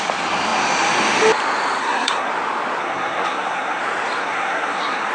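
Steady road noise of a car driving, with a brief click about two seconds in.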